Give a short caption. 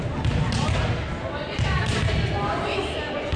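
Volleyballs being hit and bouncing on a hardwood gym floor during warm-up: repeated irregular slaps and thuds that echo in the large hall.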